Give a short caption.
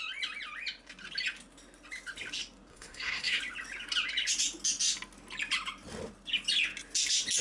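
Female budgerigar chirping and squawking in rapid runs of sharp, high chirps, broken by short pauses.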